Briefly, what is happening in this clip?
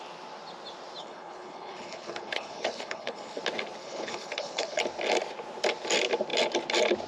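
Hand ratchet clicking in quick runs of strokes, driving bolts into the threaded inserts of a mower seat back, with short pauses between runs.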